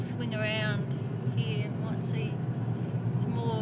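Steady low rumble of a car driving, its engine and tyres heard from inside the cabin, with short bits of a voice about half a second in, around two seconds in and near the end.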